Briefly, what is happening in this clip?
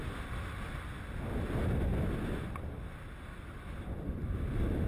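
Skis hissing through powder snow, with wind rushing over the microphone.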